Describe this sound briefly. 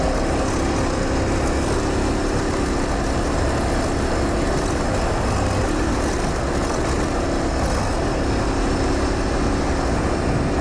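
Aprilia Tuareg 660's parallel-twin engine running under way on a gravel road, its note rising and falling a little with the throttle, over a constant rush of wind and road noise.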